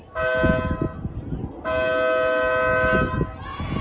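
A car horn honks twice, a two-note blare: first a blast of under a second, then a longer one of about a second and a half.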